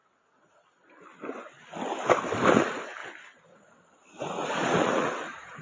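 Small waves washing in at the water's edge: two surges of rushing, splashing water, the first peaking about halfway through and the second near the end.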